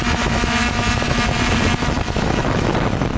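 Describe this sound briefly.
Drone's electric motors and propellers whining steadily, picked up by the onboard camera under heavy wind noise on the microphone.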